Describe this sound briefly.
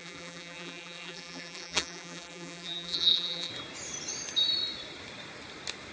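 A small stick campfire crackling with a few sharp pops.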